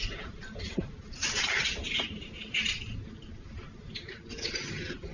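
Golgappa (pani puri) being eaten fast: crisp hollow puri shells cracked open and crunched, with wet chewing and slurping of the spiced water, in irregular bursts.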